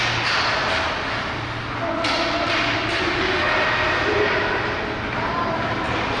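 Ice skates scraping and carving on rink ice during hockey play, with sharp scraping stops at the start and about two seconds in.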